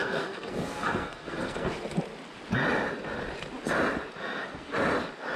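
A person breathing hard, heavy breaths about once a second, close to a chin-mounted camera's microphone.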